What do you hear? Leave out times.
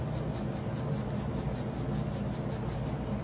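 Pencil scratching on paper in quick, even back-and-forth shading strokes.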